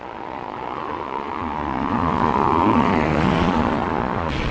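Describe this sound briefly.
Road traffic.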